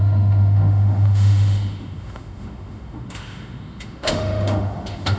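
Electric paper cutter's motor running with a steady low hum that cuts off about one and a half seconds in. Then come several sharp metallic clicks and clunks from the machine.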